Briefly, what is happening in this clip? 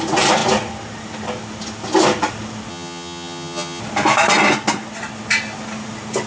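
Kitchen clatter: scattered clinks and knocks of pots and utensils.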